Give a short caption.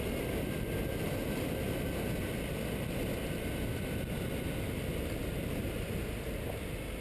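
Motorcycle running along a dirt trail, heard through a helmet camera's microphone with heavy low wind rumble over the engine.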